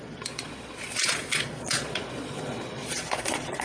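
Pages of a small paper user manual being flipped by hand: soft paper rustles and flicks, a few louder ones about a second in and a cluster near the end.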